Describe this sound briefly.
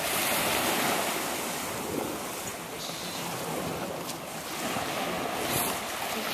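Waves washing onto a beach, with wind on the microphone.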